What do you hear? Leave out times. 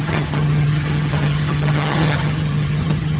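A steady low motor drone, like an idling engine, runs under scattered sharp clicks and cracks from a large spiny lobster's hard shell being handled and cut.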